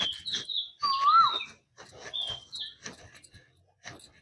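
A small bird chirping repeatedly: short high chirps that drop in pitch, and a louder rising-and-falling whistled call about a second in. Under it are soft clicks and knocks from flour dough being kneaded by hand.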